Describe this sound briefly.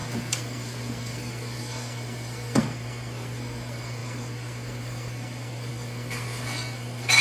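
A few sharp plastic clicks and clacks from a LEGO model's spring-loaded missile shooters being worked and fired.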